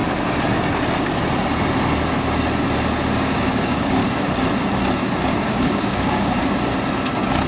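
Rice combine harvester's engine and threshing machinery running steadily, a loud, even mechanical drone.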